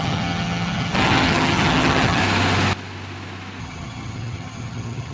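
Heavily loaded Tata truck's diesel engine working under load up a steep hairpin climb, a steady low drone. A loud hiss joins it for about two seconds. The sound then drops abruptly and the engine drone carries on quieter.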